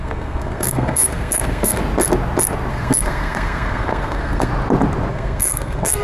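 A kayak paddle clip being fitted by hand: a run of short sharp plastic clicks about three a second, a pause midway, then several more clicks.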